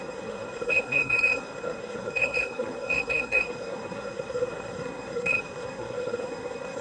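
Touchscreen control panel of an LED phototherapy machine giving short high key beeps as its buttons are pressed to step up the intensity setting. About ten beeps come in quick runs of two to four in the first four seconds, with one more about five and a half seconds in, over a steady hum.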